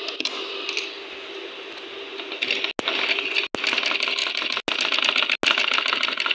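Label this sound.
sewing machine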